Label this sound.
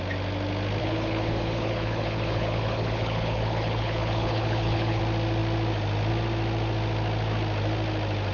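forklift engine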